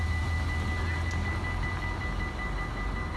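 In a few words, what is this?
crossing bell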